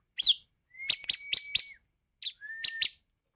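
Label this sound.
prinia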